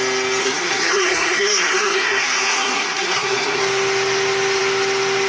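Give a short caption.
Unique door-making machine running with a steady, pitched hum from its motor and cutter spindle as a wooden door panel is fed along its sliding table.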